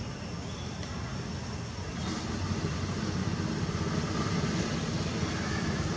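Steady low rumble of distant engine noise, swelling about one and a half seconds in.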